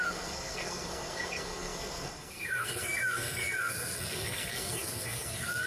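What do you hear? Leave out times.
Black-throated laughingthrush singing.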